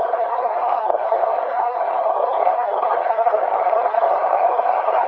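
Steady road and tyre noise heard inside a car driving on an expressway, an even rushing sound with no changes.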